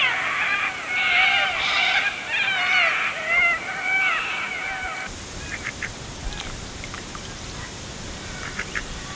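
Several wild birds calling together, a busy chorus of rising and falling whistles and chatter. About halfway through it cuts off, and only a few short, faint calls follow.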